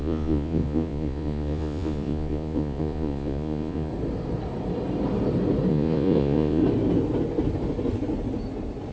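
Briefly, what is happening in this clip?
A mixed freight train's boxcars and tank cars rolling past at close range, heard from inside a vehicle: a steady low rumble of wheels on rail, with dense clicking as the wheels run over the rail joints.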